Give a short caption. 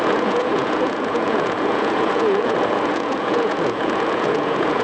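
Steady road and tyre noise of a car cruising at highway speed, heard from inside the car.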